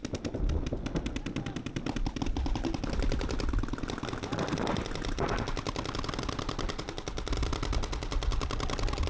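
Paintball markers firing in rapid, continuous streams of shots, the pops coming many times a second without a break.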